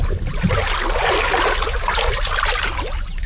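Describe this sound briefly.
Muddy pond water sloshing and splashing as a man gropes with his arms under the surface for fish.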